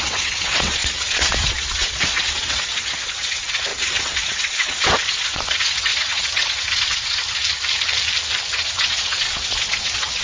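Water dripping and trickling off a rock overhang, many drops pattering on the rocks below in a steady fine crackle, with a few louder taps.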